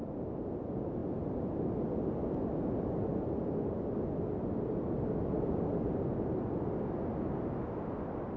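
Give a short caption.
Blizzard wind.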